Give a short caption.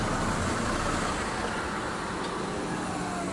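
Road traffic.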